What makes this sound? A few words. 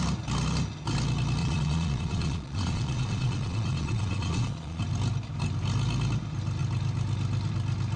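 engine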